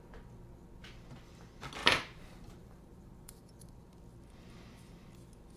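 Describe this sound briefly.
Small metal frame hardware (screws and aluminium standoffs) clicking and clinking as it is handled against carbon-fibre plates.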